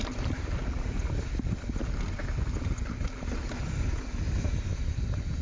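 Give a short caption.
Wind buffeting the microphone during a fast downhill mountain-bike ride, with a steady low rumble and scattered sharp knocks and rattles from bumps in the trail.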